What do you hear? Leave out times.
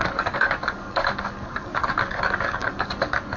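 Computer keyboard typing in irregular runs of rapid keystrokes, with a few louder single key strikes scattered through.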